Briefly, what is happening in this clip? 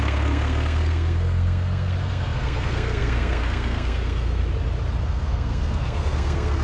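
Vintage tractor engines running as a line of tractors drives past one after another, the sound swelling several times as each one comes close.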